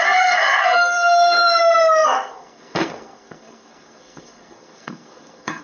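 A rooster crowing once: one long call of about two and a half seconds that dips slightly in pitch at its end. Two short clicks follow, one about three seconds in and one near the end.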